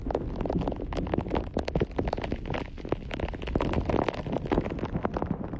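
Heavy rain in a thunderstorm, with big drops striking close by as dense, irregular ticks many times a second, over a low rumble of wind on the microphone.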